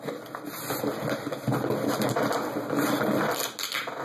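Handling noise: irregular rustling and light clicks as things are moved about and picked up.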